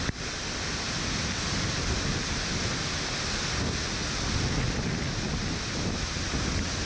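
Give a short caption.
Gljúfrabúi waterfall heard from inside its rock cave, close to where the water lands: a loud, steady rush of falling water and spray.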